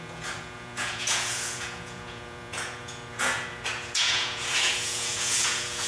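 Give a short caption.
A pencil marking 2x4 lumber and a tape measure being handled: irregular short scratchy strokes and a few sharp clicks, over a steady electrical hum.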